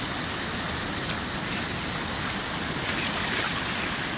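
Sea surf washing in over and around low rocks, a steady rush of water, with one slightly louder splash about three and a half seconds in.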